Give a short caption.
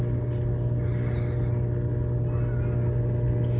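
Steady low electric hum of aquarium water pumps running.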